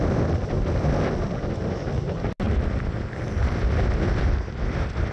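Strong gusting wind buffeting the microphone, a loud, rumbling rush that rises and falls with the gusts. It cuts out for an instant about two seconds in.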